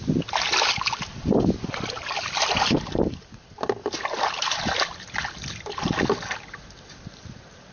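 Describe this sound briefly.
Wading and splashing in a shallow muddy puddle: irregular splashes and sloshes of water.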